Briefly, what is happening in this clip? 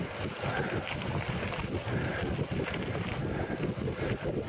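Tyres of a recumbent quad cycle rolling over a gravel track, a steady crunching and rattling with wind noise on the microphone.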